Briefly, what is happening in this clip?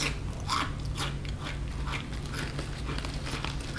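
Crunchy SunChips multigrain chips being chewed close to the microphone.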